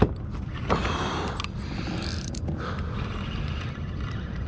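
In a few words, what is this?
fishing reel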